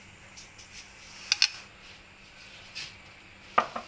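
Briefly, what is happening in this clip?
A metal spoon clinking lightly against a glass sauce bottle and a clay bowl.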